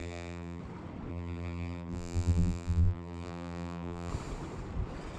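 Wind buffeting the microphone over steady surf hiss from waves on the rocks, with a cluster of low bumps from gusts about two and a half to three seconds in.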